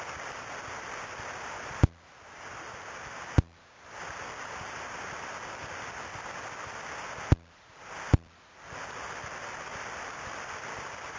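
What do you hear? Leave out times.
River rapids rushing steadily.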